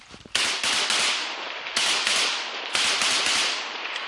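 Automatic small-arms fire in long bursts: a few faint single shots, then a loud burst about half a second in, with fresh bursts starting at about two and three seconds, each running into the next.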